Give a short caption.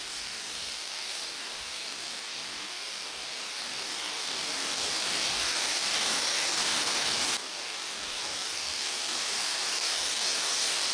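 A steady hiss with no tone in it, strongest in the high range.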